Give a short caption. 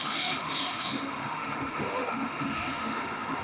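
A narrow lathe chisel cutting into a wooden spindle spinning on a wood lathe.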